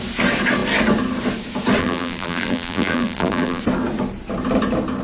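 A wooden spatula scrapes and stirs a crumbly roasted-semolina mixture around a metal kadai in irregular strokes, about two a second. This is the milk being mixed in so the ladoo mixture gathers together.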